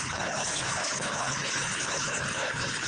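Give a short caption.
Fairly heavy rain falling on garden plants and surfaces, a dense steady hiss.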